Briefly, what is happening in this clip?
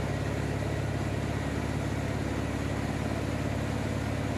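Steady drone of a Van's RV-7A light aircraft's piston engine and propeller in cruise.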